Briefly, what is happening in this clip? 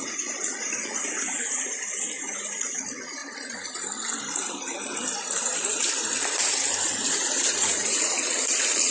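Steady rushing of running water from a riverside stream.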